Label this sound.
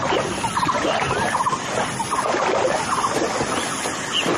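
deer splashing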